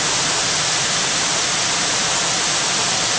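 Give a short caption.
Steady, even hiss of static from a wildlife camera's microphone, strongest in the high treble, with no calls or other events.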